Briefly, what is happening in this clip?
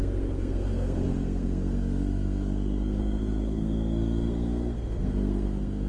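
BMW R1250GS Adventure's boxer twin running through a new aftermarket Remus Hawk silencer while being ridden. The revs climb and drop back several times, with sudden falls in pitch at the gear changes.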